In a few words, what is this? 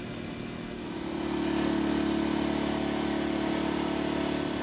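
engine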